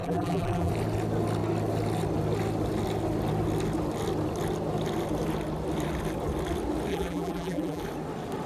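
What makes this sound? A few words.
motor hum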